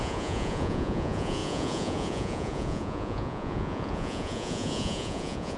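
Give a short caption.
Surf breaking and washing over a rocky, pebbly shore, with heavy wind rumble on the microphone.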